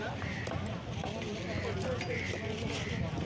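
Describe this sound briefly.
Large steel cleaver chopping fish into chunks on a wooden stump block.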